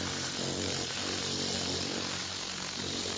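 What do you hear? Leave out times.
Tornador Classic air-powered cleaning gun spraying diluted all-purpose cleaner on compressed air at 90 PSI: a loud, continuous high hiss that swells and eases slightly.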